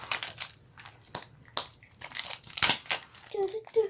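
Plastic sweet packaging crinkling and crackling in irregular bursts as it is handled.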